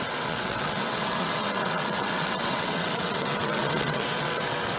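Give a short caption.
Euclid TC-12 crawler dozer's twin GM 6-71 two-stroke diesel engines running steadily under load as the machine pushes a pile of dirt with its blade.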